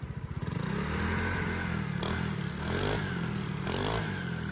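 Honda SH150i scooter's single-cylinder engine idling, then revved up about a second in and held at raised, wavering revs. It is a test run after the CVT drive was rebuilt (new bearings, clutch and drive face refinished) to cure a whine and clunking from the drive.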